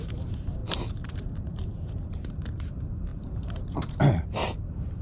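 Soft plastic lures being pulled from a crinkly plastic lure bag, with a few short crackles of the plastic, the loudest about four seconds in, over a steady low rumble of wind on the microphone.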